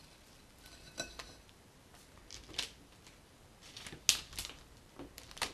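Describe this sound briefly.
Cut flowers being handled and worked into an arrangement.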